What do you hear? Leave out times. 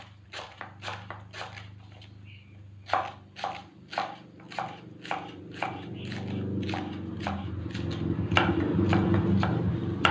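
Kitchen knife chopping fresh taro stems on a wooden cutting board.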